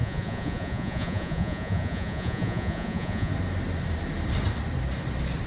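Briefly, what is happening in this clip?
Scania K230UB city bus under way, heard inside the cabin from the rear seats near its rear-mounted engine: a steady low engine drone with road noise and faint rising and falling whines.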